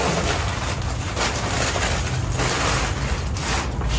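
Clear plastic bags rustling and crinkling as they are handled, over a steady low hum.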